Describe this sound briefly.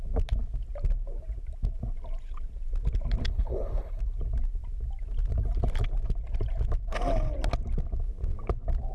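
Water sloshing and gurgling around a camera held in the water, with a low muffled rumble and many scattered knocks and clicks.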